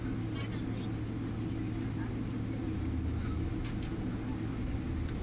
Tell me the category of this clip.
Soundscapes > Other